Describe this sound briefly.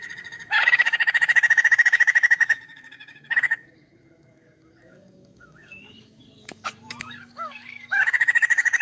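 Caged white-crested laughingthrush calling.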